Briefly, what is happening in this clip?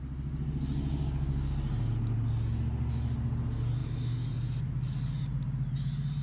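Aerosol can of vinyl and fabric dye spraying onto a leather car seat in short hissing bursts with brief pauses.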